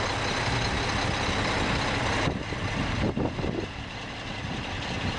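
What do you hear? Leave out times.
Diesel engine of a 2003 Mack CH600 semi tractor idling, with a thin steady high whine over the rumble.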